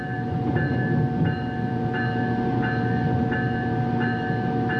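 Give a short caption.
South Shore Line electric commuter train street running.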